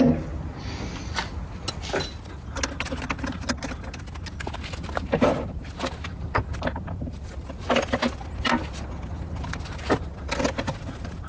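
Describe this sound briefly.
Light metal clicks and knocks as a steel scroll chuck and a bark-covered redbud blank are fitted on a wood lathe.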